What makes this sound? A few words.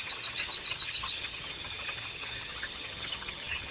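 insects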